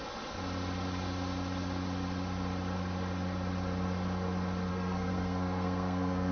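The MSC Bellissima cruise ship's horn sounding one long, deep blast at a steady pitch as the ship departs port. It starts about half a second in and stops abruptly near the end.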